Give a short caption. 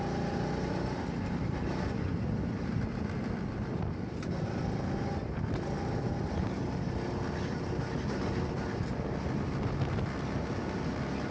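Small go-kart engines running steadily under throttle as the karts lap the track, a continuous engine drone whose pitch drifts up and down with speed.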